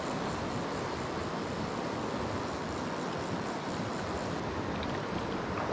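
River water flowing and rushing over rocks, a steady even noise, with a few brief sharper sounds near the end.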